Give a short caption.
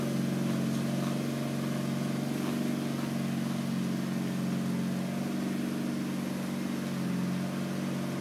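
MTD 995 garden tractor's engine running steadily under load as it pulls a box grader over the drive, growing slightly fainter as the tractor moves away.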